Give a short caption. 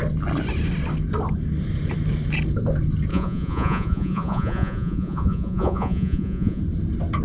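Water lapping and dripping around the hull of a small aluminium boat, with light scattered taps, over a steady low hum.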